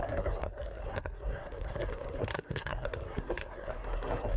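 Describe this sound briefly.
Mountain bike riding on a dirt trail, heard through a GoPro housing mounted on the front fork: a steady, muffled rumble of the knobby front tyre rolling over dirt, with many small knocks and rattles from bumps.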